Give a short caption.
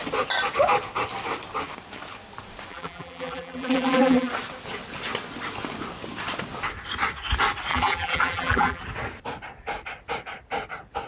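A dog panting close by, in quick, regular breaths.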